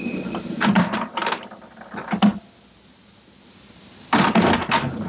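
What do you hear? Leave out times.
HP Smart Tank 580 inkjet printer's mechanism working through a level 3 printhead cleaning.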